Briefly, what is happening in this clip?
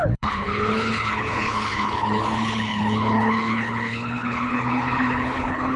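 A car engine held at high, steady revs, its pitch wavering slightly, while the tyres spin and squeal on asphalt in a long burnout.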